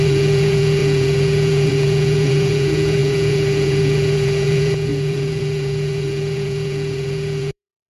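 Small DC geared motor driving an oil pump, running steadily with a whine as it circulates oil through hoses and back into a can. The level dips slightly about five seconds in, and the sound cuts off suddenly near the end.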